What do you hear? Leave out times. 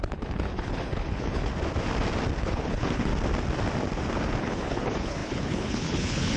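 Freefall wind rushing over a body-mounted camera's microphone.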